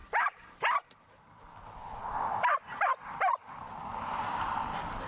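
Australian Shepherd barking: four quick, sharp, high-pitched barks, then three more about two seconds later.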